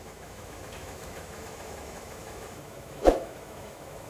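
Low, steady background hiss, broken once about three seconds in by a single short, sharp knock.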